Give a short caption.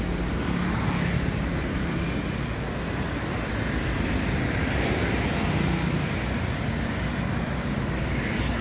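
Steady street traffic: motorbikes and cars passing close by on a busy city road.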